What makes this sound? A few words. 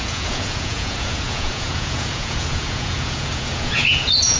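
songbird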